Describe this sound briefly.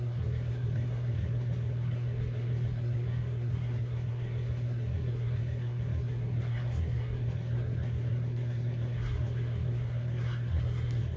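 Engine idling steadily at one unchanging low pitch, heard from inside the machine's cab.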